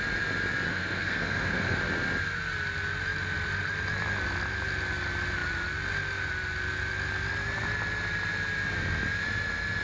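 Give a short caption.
Motors and propellers of a WLtoys V262 quadcopter in flight, heard from the camera mounted on it.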